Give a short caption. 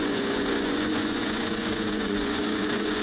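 Quadcopter electric motors and propellers running in flight, heard close up from a camera mounted on the frame: a steady hum of several tones that waver up and down as the throttle changes, with a thin high whine over a rush of propeller wash and wind.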